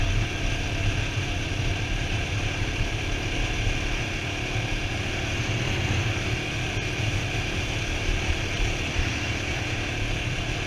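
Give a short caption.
CSC RX3 Cyclone's 250 cc single-cylinder engine running at a steady cruising pace, with wind rushing over the helmet-mounted microphone.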